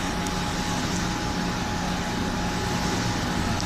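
A steady machine hum: a constant low drone and a faint higher tone over an even hiss, with a short click near the end.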